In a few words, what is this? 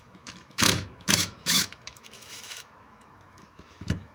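screwdriver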